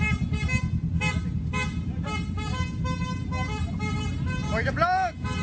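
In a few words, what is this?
motorcycle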